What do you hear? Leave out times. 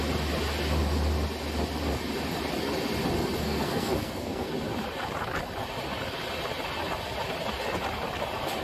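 Passenger train running at speed, heard from an open coach door or window: a steady rumble and clatter of wheels on the track with wind.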